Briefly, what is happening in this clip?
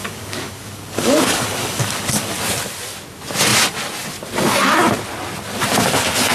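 Handling a polyester trekking rucksack: fabric rustling, a zip being worked and nylon straps sliding, in irregular bursts.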